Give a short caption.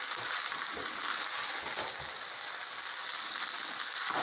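Chicken noodle stir fry sizzling in a wok over a gas flame, with a spatula scraping and knocking against the pan at irregular moments as the noodles are tossed and mixed.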